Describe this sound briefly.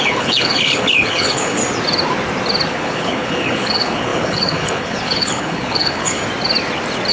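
Outdoor nature ambience.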